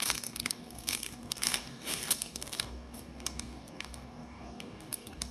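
Foil wrapper of a Prizm basketball card pack crinkling and tearing as it is pulled open by hand, in irregular crackles that bunch up in the first couple of seconds and again near the end.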